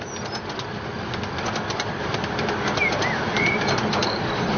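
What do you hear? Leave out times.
Small-scale model trains running on the layout's track.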